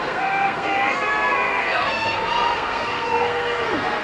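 Crowd chatter: several indistinct voices talking over one another.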